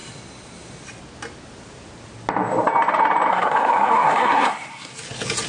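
A coil (spiral) whisk rattling and scraping fast against a stainless steel saucepan as sugar is whisked into a butter, flour and water paste: it starts abruptly about two seconds in and is loud for about two seconds, then breaks off briefly and resumes as slower stirring near the end.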